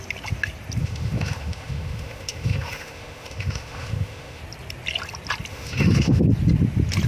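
Wet mud and shallow muddy water squelching and sloshing as hands dig and grab in it, in irregular low pulses with a few small clicks, getting louder near the end.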